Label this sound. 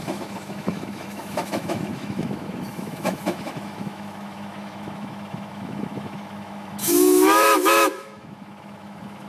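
steam engine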